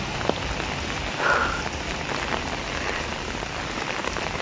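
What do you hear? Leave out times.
Steady rain falling, with many small drops ticking on an open umbrella overhead.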